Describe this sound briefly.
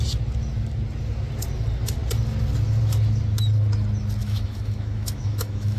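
Scissors snipping through a hen's wing flight feathers, a dozen or so short, sharp clicks at an uneven pace over a steady low hum.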